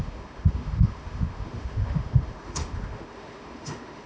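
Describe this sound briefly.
Computer keyboard keystrokes, about a dozen short soft taps and clicks at an uneven pace as figures are typed.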